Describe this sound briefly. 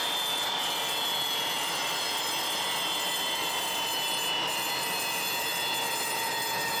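Airbus A320's jet engines winding down after shutdown at the gate: a loud, high turbine whine that falls slowly and steadily in pitch, over a steady rushing noise.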